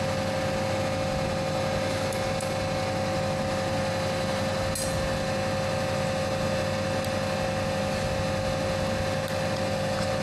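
Steady electrical hum of operating-theatre equipment with a constant mid-pitched tone, broken by a few sharp metallic clicks of surgical instruments, the loudest about four and a half seconds in.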